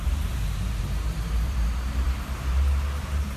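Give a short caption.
City street traffic: the steady engine rumble of cars and a bus.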